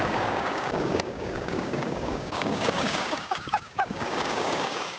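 Wind rushing over the microphone of a skier's camera, mixed with skis scraping and hissing over packed snow at speed. A few short squeaky pitched sounds come about three and a half seconds in, around a fall on the piste.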